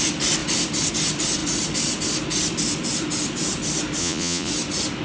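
Cooking-oil sprayer squirted over raw cut fries in an air-fryer basket: a quick run of short hissing sprays, about five a second, that stops about four and a half seconds in.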